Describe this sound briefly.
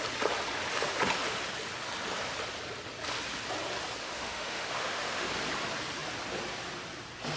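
Pool water splashing and churning from a swimmer's front-crawl strokes: a steady wash of water noise broken by uneven splashes.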